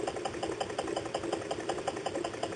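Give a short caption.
Nexus Stirling engine with a foam displacer running steadily: a fast, even mechanical clatter from its crank and linkage, getting gradually a little quieter.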